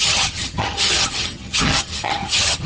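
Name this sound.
winnowing tray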